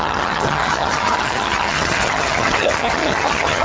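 Studio audience applauding steadily, with laughter and voices mixed in.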